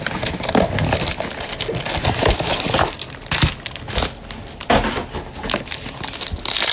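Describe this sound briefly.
Cardboard trading-card box opened and the foil-wrapped card packs inside handled, crinkling and rustling in irregular bursts.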